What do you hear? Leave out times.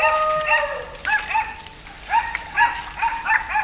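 An animal calling repeatedly.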